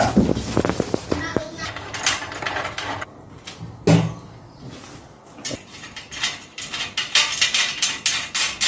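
Clinks and knocks of metal and plastic parts as an overlock sewing machine's thread stand is taken apart by hand. In the second half comes a fast run of clicks, about four a second, as its pole is twisted loose.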